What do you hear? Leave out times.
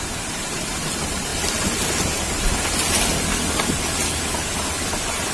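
Steady hiss of outdoor ambience.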